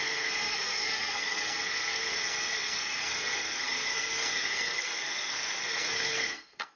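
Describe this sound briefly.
Handheld circular saw running and ripping a shallow groove lengthwise along a wooden 1x4 board, its blade set so it doesn't cut very deep.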